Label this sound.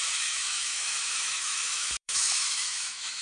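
RC car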